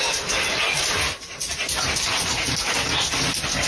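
A dog making short, irregular vocal sounds.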